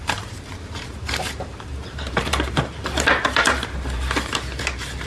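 Paper banknotes rustling and a clear plastic binder pocket crinkling as bills are handled and slid into it, with a few sharper clicks and crackles about three and a half seconds in.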